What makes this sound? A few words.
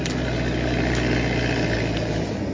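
engine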